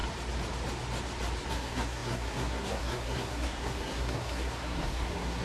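Mechanical pencil scratching on paper in quick, even shading strokes, about four a second, faint.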